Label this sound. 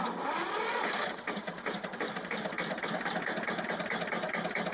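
engine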